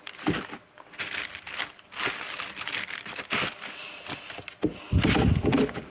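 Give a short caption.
Plastic bags and mailer packaging crinkling and rustling as parcels are handled and shuffled, with scattered knocks.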